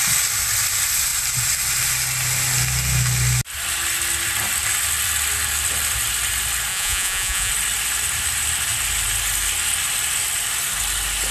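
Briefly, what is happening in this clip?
Chicken feet in chili sambal sizzling steadily in a hot wok, with a metal spatula stirring and scraping through them.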